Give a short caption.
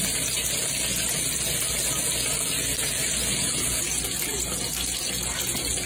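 Flour-and-meal-coated bass fillets sizzling steadily in hot oil in a skillet.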